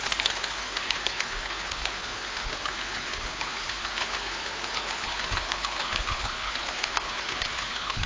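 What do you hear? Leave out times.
HO-scale model train running on layout track: a steady rolling rattle of metal wheels on rail, dotted with many small clicks.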